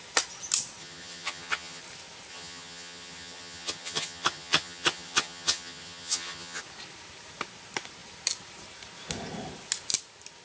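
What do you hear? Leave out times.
Machete chopping and trimming a wooden stick on a stone: a long run of sharp, irregular knocks, some coming in quick clusters.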